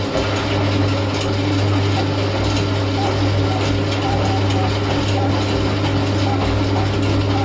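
V-Zug Adora 4 washing machine from the early 1970s running: a steady electric motor hum that comes on at the start and stops about eight seconds later, with light ticking over it.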